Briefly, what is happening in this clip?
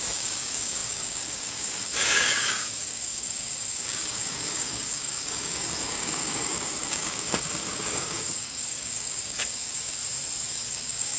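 A steady high insect drone.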